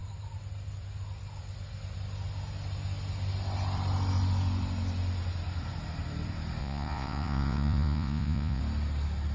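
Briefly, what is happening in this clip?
Outdoor ambience: a steady low rumble.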